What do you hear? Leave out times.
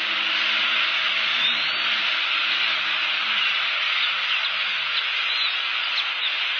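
Steady rain falling on a bald eagle nest and the nest camera's microphone, a constant even hiss.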